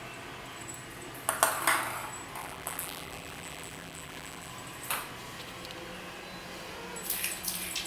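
Ping pong ball batted about by a cat, clicking and bouncing on a hard floor in scattered hits, with the loudest run of quick bounces about one and a half seconds in.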